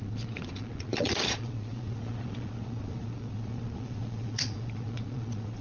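A brief clatter of small hard objects being handled, a little over half a second in, then a single sharp click a few seconds later, over a steady low hum.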